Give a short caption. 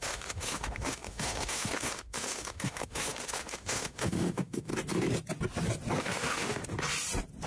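Close-up handling of cosmetic packaging: a cardboard shipping box opened and paper product boxes unfolded and handled, a busy run of scraping, crackling and tapping.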